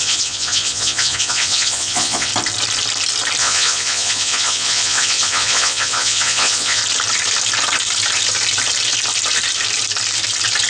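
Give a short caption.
Battered tempura pieces deep-frying in a pot of hot oil: a dense, steady crackling sizzle.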